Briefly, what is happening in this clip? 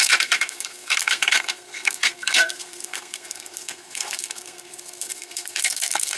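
Socket ratchet wrench clicking in three bursts of rapid ticks as the thermostat housing bolts are worked loose, with a faint steady hum underneath.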